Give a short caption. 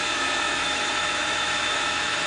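Metal lathe running while a carbide insert turns down a small metal pin: a steady, high-pitched machine whine mixed with the hiss of the cut.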